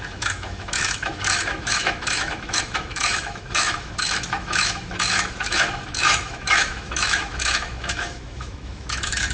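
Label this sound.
ratchet wrench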